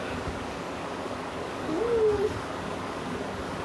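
Steady background hiss with one short hummed 'mm' from a young woman about two seconds in, rising in pitch and then held briefly.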